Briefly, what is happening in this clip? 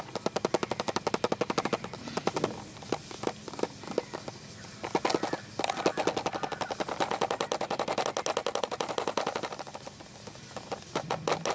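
Fingernails scratching and tapping on a plastic pencil box, making runs of rapid clicks.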